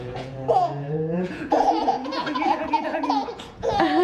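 A baby laughing in long, wavering, high-pitched bouts from about one and a half seconds in, after a man's low voice glides upward.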